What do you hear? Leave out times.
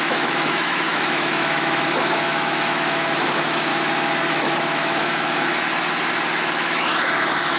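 Diesel engine idling steadily.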